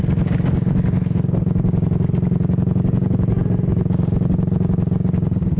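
Motorcycle engine running steadily as the bike rides along, loud and even, with rapid firing pulses.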